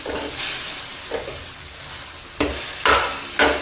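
A metal ladle stirring mutton, tomatoes and green chillies in a metal karahi, scraping through the wet mix and clanking against the pan, with three sharp knocks in the second half. A light sizzle runs underneath as the last of the water cooks off.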